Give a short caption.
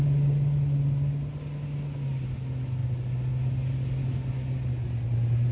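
Mercury Pro XS 250 four-stroke V8 outboard accelerating under throttle.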